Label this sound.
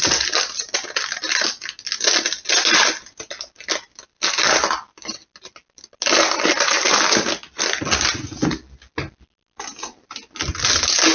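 card pack wrapper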